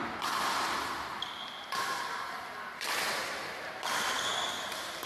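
Badminton rally: rackets strike the shuttlecock four times, about once every second or so, each hit sharp and echoing in a large hall. Short high squeaks of shoes on the court come between hits.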